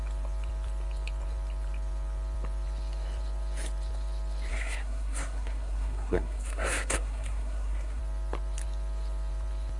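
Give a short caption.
Loud steady electrical hum, a low drone with several constant higher tones over it. A few soft clicks and mouth smacks come from eating a soft mousse cake with a fork, scattered through it.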